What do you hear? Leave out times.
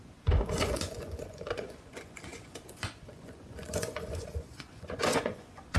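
Tape-runner adhesive dispenser being run along the backs of card stock in a series of short strokes, with irregular clicks and paper shuffling as the pieces are handled.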